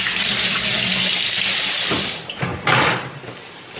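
Kitchen tap running into the sink for about two seconds, then turned off, followed by a couple of brief knocks.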